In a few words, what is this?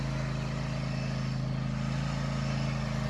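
mower engine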